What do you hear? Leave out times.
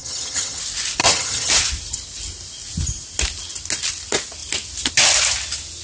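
Bare hands kneading and patting a lump of wet mud.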